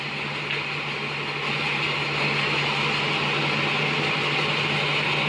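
Large band sawmill running, its blade cutting steadily through a trembesi (rain tree) log over a steady motor hum. A small click about half a second in, and the cut gets a little louder about one and a half seconds in.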